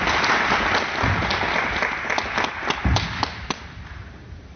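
Audience applauding, loud at first and dying away over about four seconds, with a couple of low thuds in between.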